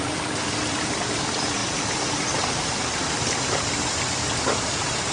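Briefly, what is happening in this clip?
Stream water flowing and trickling steadily, an even rushing wash.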